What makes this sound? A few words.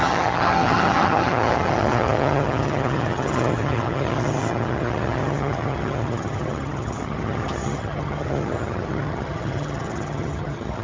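jet engine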